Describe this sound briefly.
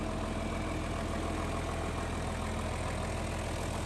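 A John Deere farm tractor's engine idling steadily.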